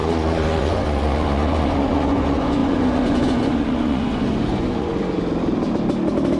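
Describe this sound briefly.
Honda CR500's two-stroke single-cylinder engine revving up and down with constant throttle changes while being ridden.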